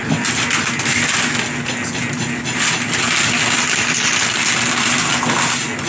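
Soft rustling and crinkling of a brown paper bag being handled, in short scattered strokes over a faint steady hum.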